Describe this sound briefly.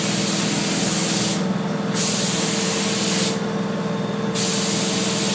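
Gravity-feed paint spray gun hissing as it sprays paint.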